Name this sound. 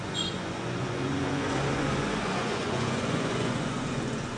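road traffic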